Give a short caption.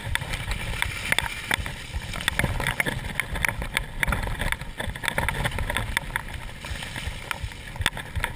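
Mountain bike rattling over a rough, muddy trail: an irregular, rapid run of sharp knocks and clatters from the bike, over a low rumble of the tyres on the ground.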